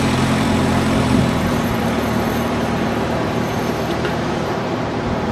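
Sand buggy's Toyota 4K 1300cc four-cylinder engine running as it drives away, its engine note fading after about a second and a half into a steady hiss of wind and distant engine.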